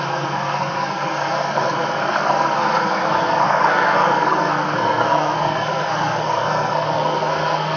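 A steady engine drone over even background noise, with no sudden changes.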